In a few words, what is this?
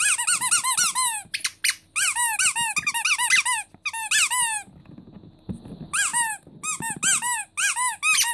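squeaky toy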